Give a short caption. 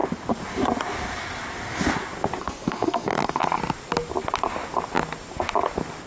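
Vacuum cleaner floor nozzle handled and scraped on carpet: many irregular clicks and knocks.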